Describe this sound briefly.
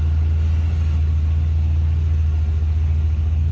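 A Dodge D150 pickup's V8 engine idling steadily, heard close up at the open hood.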